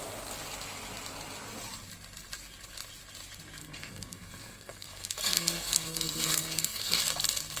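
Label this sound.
sizzling food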